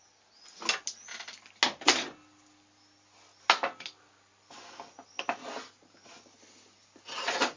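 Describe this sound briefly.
Hand-sanding a small wooden block: a quick run of short rasping strokes.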